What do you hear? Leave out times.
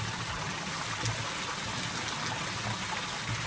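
Steady trickling water, an even hiss with no breaks.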